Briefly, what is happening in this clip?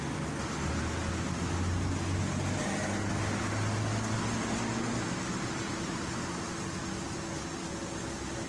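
Street traffic.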